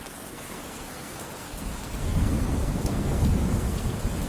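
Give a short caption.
Steady rain with rolling thunder: a constant hiss of rain.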